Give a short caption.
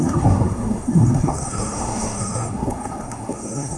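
Scuba diver breathing through a regulator underwater.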